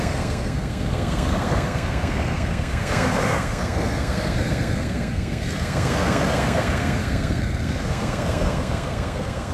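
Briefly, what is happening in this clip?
Small waves breaking and washing up on a sandy beach.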